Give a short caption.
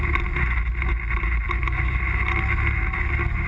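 ATV engine running steadily as the quad rides a dirt trail, heard close up from a camera mounted on the machine, with small rises and falls in pitch.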